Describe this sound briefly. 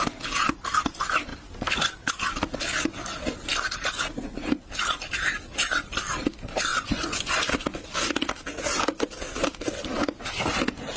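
Close-miked biting and crunching of hard ice, a dense run of sharp cracks and crackles, with gloved hands scraping the ice in a plastic tub.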